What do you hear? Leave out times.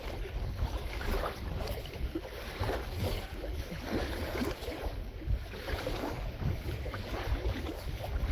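Wind rumbling on the microphone over a steady patter of rain, with small crackles and scrapes as a magnet-fishing rope is hauled in up a wet concrete boat ramp.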